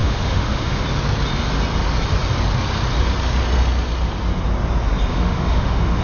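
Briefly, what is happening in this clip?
Steady outdoor background noise with a strong low rumble, like traffic heard from the grounds.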